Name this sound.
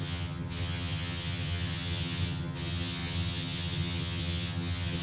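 spray gun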